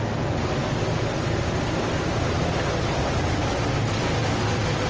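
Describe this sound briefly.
A narrowboat's engine runs steadily under way, with a constant rushing hiss of water.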